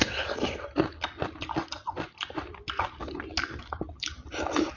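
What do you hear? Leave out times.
Close-miked mukbang eating: wet chewing of fatty mutton curry with finger-millet dhido, mixed with squelching as fingers squeeze and gather the oily food on the plate. It comes in irregular clusters with short pauses.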